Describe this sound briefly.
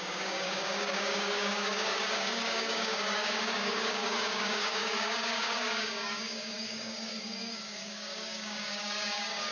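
S500 quadcopter's four Multistar 2212 920kv brushless motors spinning 8x5 propellers with a steady whirring buzz as it spins up and hovers, its pitch wavering as the motor speeds change.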